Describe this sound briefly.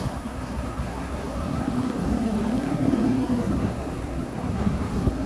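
Road traffic passing close by: steady vehicle rumble.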